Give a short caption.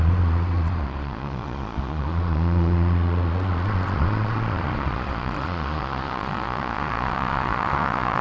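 Jet engines of a taxiing Boeing 747-400 running at low taxi power.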